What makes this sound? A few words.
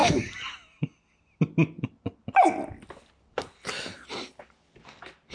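dog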